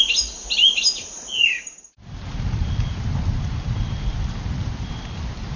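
Several short bird chirps over a steady high hiss from a park nature ambience, cutting off suddenly about two seconds in. Then a low rumbling night ambience with faint, evenly spaced high chirps about once a second.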